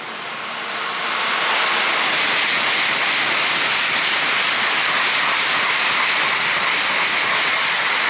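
An N700-series Tokaido Shinkansen bullet train passing through the station at high speed without stopping: a loud rushing noise that swells over about two seconds, holds steady, and starts to fade near the end.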